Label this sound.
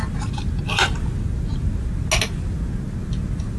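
room tone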